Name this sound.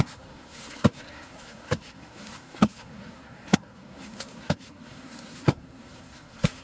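sledgehammer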